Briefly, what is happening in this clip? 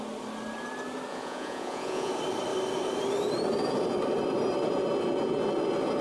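Boeing 777-300 jet engine heard through the cabin window, spooling up to takeoff thrust.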